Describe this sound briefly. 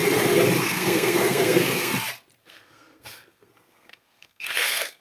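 Cordless drill boring a single 10 mm hole through the back wall of a refrigerator compartment.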